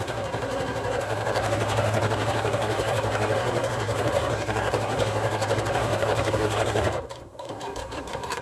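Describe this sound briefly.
Electric domestic sewing machine stitching steadily through layered cotton gingham and terry cloth.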